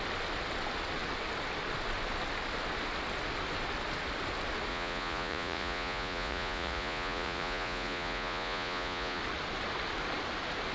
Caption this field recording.
Stream sound, On the river bank